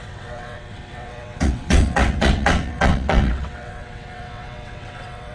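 Corded electric trimmer humming steadily as it trims a mustache. A quick run of about seven knocks, the loudest sound, comes between roughly one and a half and three and a half seconds in.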